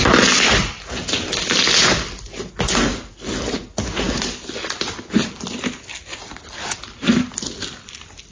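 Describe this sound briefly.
Hands kneading, stretching and pressing a large lump of glossy slime: sticky squelches and clusters of crackling clicks in bursts.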